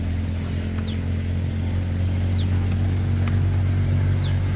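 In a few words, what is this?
engine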